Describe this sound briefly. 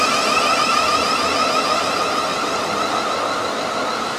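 Electric traction-motor whine from a Thameslink Class 700 Desiro City unit: a stack of high steady tones over rail and running noise, fading as the train draws away.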